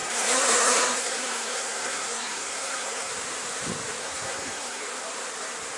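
Flies buzzing steadily around drying boilies, with a brief rush of noise about half a second in.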